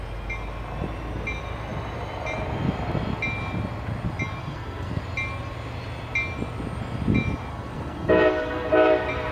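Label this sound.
train horn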